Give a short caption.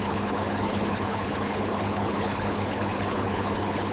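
Steady interior noise of a Hawker 900XP business jet in cruise at 35,000 feet: an even rush of airflow with a constant low hum, unchanging throughout.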